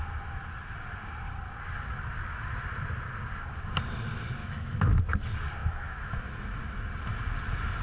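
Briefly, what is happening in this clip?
Wind rushing over a helmet-mounted action camera during parachute canopy flight, a steady rumble and hiss.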